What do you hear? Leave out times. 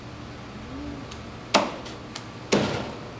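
Heavy kitchen knife chopping through a yellowtail's head and bones, each blow knocking onto a plastic cutting board.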